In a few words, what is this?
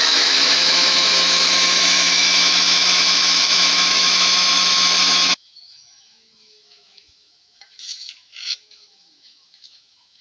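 blender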